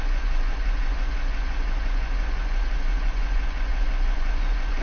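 Vehicle engine idling: a steady low hum with faint even tones above it.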